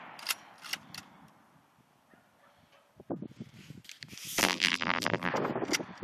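Mosin-Nagant bolt-action rifle (7.62×54R) fired at a bench: the echo of one shot rolls away, the bolt clicks as it is worked, then a second loud shot about four seconds in rings out with a long rolling echo, followed by more bolt clicks.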